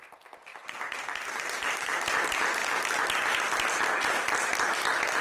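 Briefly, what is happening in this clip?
Audience applauding.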